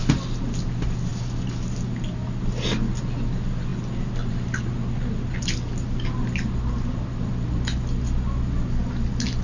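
Close-up eating sounds of rice and fish curry eaten by hand: fingers mixing and squishing rice on a steel plate, then wet mouth clicks and smacks as handfuls are eaten and chewed. These come as scattered, irregular clicks over a steady low hum.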